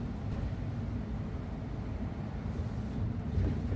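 Inside a moving city bus: steady low engine and road rumble, with a single louder bump about three and a half seconds in.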